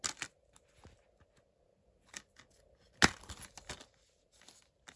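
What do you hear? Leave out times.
Hands handling a plastic Blu-ray case and its paper insert: scattered sharp clicks and snaps of the case with bursts of rustling.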